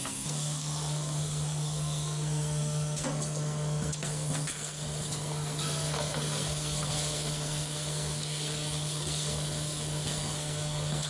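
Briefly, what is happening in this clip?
Automatic screw assembly machine running: a steady low hum with a high hiss and scattered light mechanical clicks.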